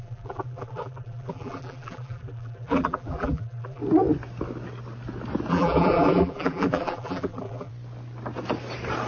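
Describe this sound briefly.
Steady low hum with several animal-like growls over it.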